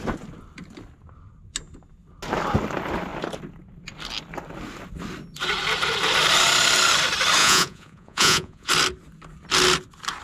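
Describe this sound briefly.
Cordless power driver spinning the threaded parking-brake cable adjuster on a pickup to take up cable slack.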